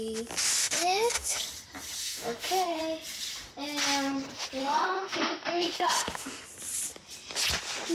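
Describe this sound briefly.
A child humming and vocalizing without words, held notes and sliding pitches.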